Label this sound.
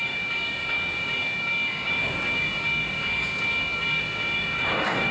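freight train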